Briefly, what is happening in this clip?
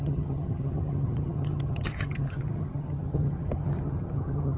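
Road noise inside a car cabin at highway speed: a steady low rumble of tyres and engine.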